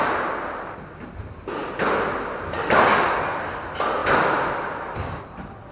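Squash ball being struck and hitting the court walls: a string of sharp smacks about a second apart, each ringing out in a long echo. The hits stop about four and a half seconds in.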